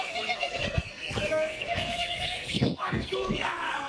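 A dense chorus of caged songbirds, greater green leafbirds among them, chirping and warbling together, with people's voices shouting over them.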